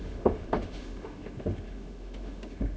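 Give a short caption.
Creaking and popping from a Lexus IS300's front suspension as the steering wheel is turned, heard from inside the cabin: scattered sharp pops.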